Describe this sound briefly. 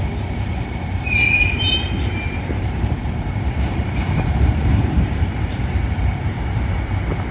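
Arcade & Attica Railroad train moving slowly with a steady low rumble and a long high wheel squeal that slides down in pitch.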